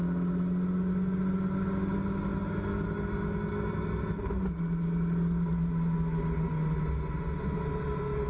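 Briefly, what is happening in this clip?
Locost race car's engine heard from its open cockpit at speed.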